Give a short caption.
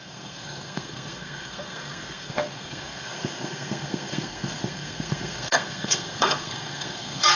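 Metal spoon stirring sliced onions frying in a little sunflower oil in a metal pot, with a faint steady sizzle.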